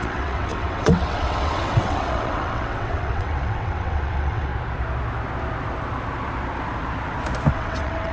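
Boot floor cover of an Audi Q3 being handled, with one sharp knock about half a second in, as the panel is lifted over the spare-wheel well, and a few lighter knocks near the end. A steady low hum lies underneath.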